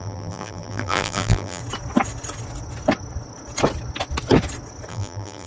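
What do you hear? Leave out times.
Scattered light clicks and knocks of hand tools and wire being handled on a workbench.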